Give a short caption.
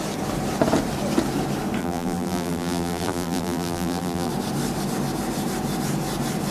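Whiteboard eraser rubbing back and forth across a whiteboard, wiping off marker writing in quick repeated strokes.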